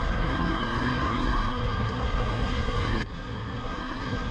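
Small boat's engine running steadily while under way at sea. The sound drops abruptly in level about three seconds in.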